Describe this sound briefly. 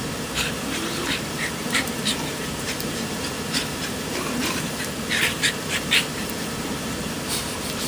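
Pomeranian and Papillon play-fighting, with low growling and short sharp scuffling noises scattered through.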